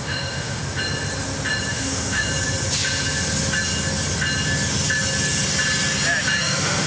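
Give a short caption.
Amtrak P42DC Genesis diesel locomotive approaching slowly.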